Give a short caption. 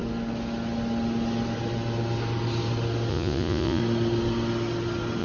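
Hydraulic metal baler's power unit, its electric motor and hydraulic pump, running with a steady droning hum.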